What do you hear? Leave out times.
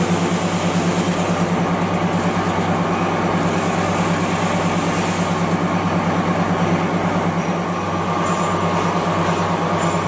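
Screw oil press running while cold-pressing soybeans: a steady mechanical hum with a fast, even throb.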